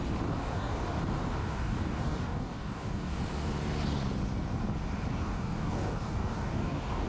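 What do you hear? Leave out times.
Motorcycle riding along a road: engine running under heavy wind rumble on the microphone.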